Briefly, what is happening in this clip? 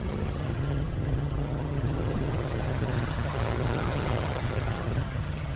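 A 4x4 vehicle driving off-road, with a steady rumble and wind noise on the microphone.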